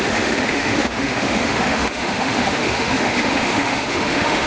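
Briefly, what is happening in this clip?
Rocky forest stream flowing steadily, water rushing and trickling between boulders.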